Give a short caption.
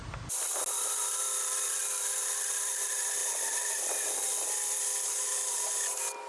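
Cordless portable band saw cutting a slot into a metal disc: a steady whine with ringing tones from the blade in the metal.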